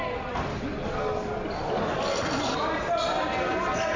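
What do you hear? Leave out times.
Live sound of a basketball game in a gymnasium: a basketball bouncing on the hardwood court among players' and spectators' voices, all echoing in the large hall.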